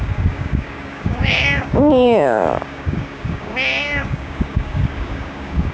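Domestic cat meowing three times: a short high call about one and a half seconds in, a longer, louder meow that bends down in pitch right after it, and another short high call about four seconds in.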